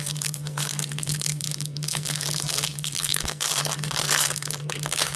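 Foil trading-card packet crinkling and tearing as it is pulled open by hand: a dense run of sharp crackles, loudest in the middle and second half.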